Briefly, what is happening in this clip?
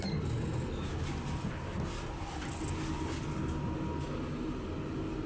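ThyssenKrupp machine-room-less traction elevator.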